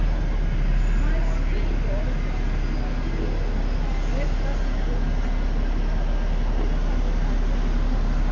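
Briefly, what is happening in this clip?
Steady city street traffic rumble, with a double-decker bus standing close by and faint voices of people passing.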